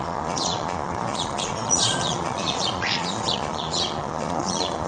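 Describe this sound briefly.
A flock of house sparrows chirping continuously around garden feeders.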